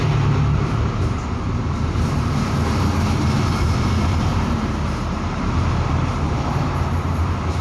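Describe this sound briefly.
Steady low hum of motor vehicle engine noise.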